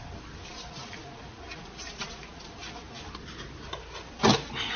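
Gloved hands working the plastic-and-rubber air inlet pipe off a 1.4 litre Volkswagen turbo engine: rubbing and light clicks of the pipe and its fittings, with one brief loud knock about four and a half seconds in.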